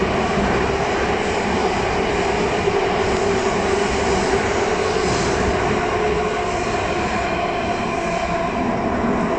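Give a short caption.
Inside the car of an Alstom Metropolis C751C metro train running through a tunnel: a steady rumble of wheels on rail, with a faint humming whine that shifts in pitch.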